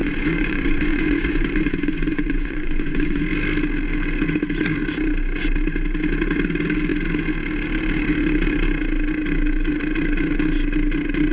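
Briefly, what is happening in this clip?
Enduro motorcycle engine under constant throttle changes on a dirt trail.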